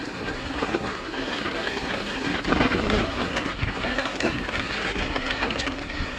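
26-inch mountain bike tyres rolling and crunching over a snow-covered dirt trail, with the bike rattling over the bumps. The noise is steady with a dense patter of small clicks and is loudest about three seconds in.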